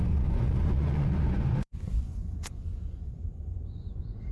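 Car cabin road noise: a steady low rumble of tyres and engine at highway speed, cut off abruptly about two seconds in. It is followed by a quieter low rumble of the car rolling slowly, with a single sharp click partway through.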